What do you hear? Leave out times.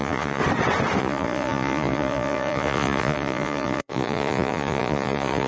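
Steady rumble and rush of a moving passenger train heard from its open window, with wind buffeting the microphone.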